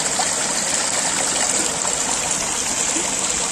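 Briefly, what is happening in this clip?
Water falling in thin streams into an open fish tank, splashing steadily on the surface.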